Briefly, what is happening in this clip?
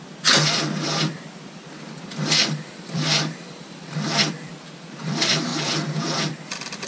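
Starter of a 1981 Jeep CJ7 cranking the engine sluggishly in about seven short attempts.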